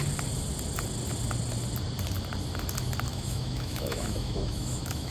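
Sulphur-crested cockatoos feeding from a tray, their beaks and claws making scattered light clicks and taps, over a steady high-pitched insect drone.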